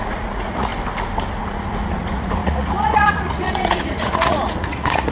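Horses' hooves clip-clopping in an irregular run of short clicks, with a person's voice briefly in the middle.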